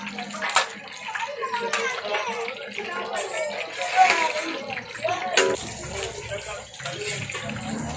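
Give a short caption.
Fish pieces coated in gram-flour batter deep-frying in a large wide karahi of hot oil, sizzling and bubbling.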